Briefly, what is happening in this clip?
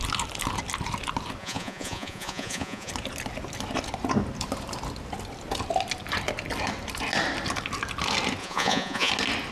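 Dogs eating a whole raw turkey.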